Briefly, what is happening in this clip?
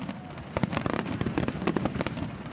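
Fireworks finale barrage.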